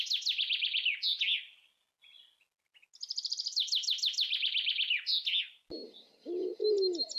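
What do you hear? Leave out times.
Birds singing.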